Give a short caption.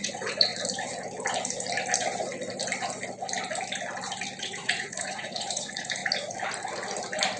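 Steady hiss of a gas stove burner heating water in a pressure cooker, with faint small clicks of a knife cutting vegetables by hand.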